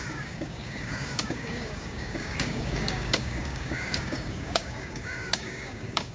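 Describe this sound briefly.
A large knife chopping through a red snapper head on a wooden block.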